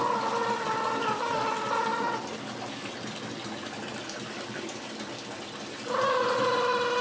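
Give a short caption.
Water running steadily into a bathtub.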